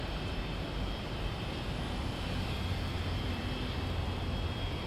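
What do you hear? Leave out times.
Jet airliner engines at low taxi thrust.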